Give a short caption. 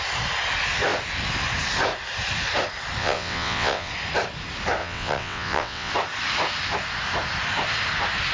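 Steam locomotive, a narrow-gauge K-36 2-8-2, starting off.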